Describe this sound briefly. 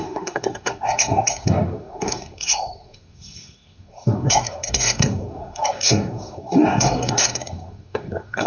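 Irregular clicks, taps and light clatter of small metal parts (nut, washers and bracket pieces) being handled and fitted by hand onto a chainsaw bar attachment on an angle grinder.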